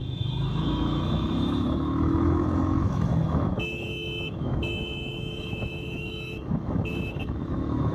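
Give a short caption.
Vehicle horns honking again and again in road traffic: a couple of short toots.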